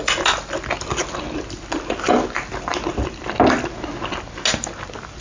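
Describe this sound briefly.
Close-up eating sounds of two people eating fufu and okro stew with fish by hand: wet chewing, biting and mouth smacks as many short, irregular clicks.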